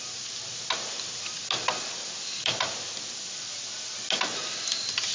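Computer mouse clicking several times, some clicks in quick pairs, followed near the end by a short run of lighter keyboard keystrokes.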